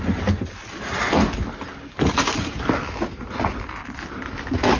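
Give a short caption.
Footsteps crunching and scuffing over loose rock and gravel on a mine tunnel floor, irregular steps with the odd stone knocked loose, in a small rock passage.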